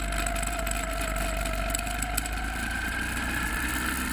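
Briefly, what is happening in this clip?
Go-kart engine running hard through a lap, its pitch rising and falling again and again as the driver accelerates out of corners and lifts off going into them.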